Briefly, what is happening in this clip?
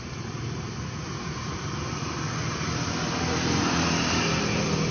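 A motor vehicle's engine passes by.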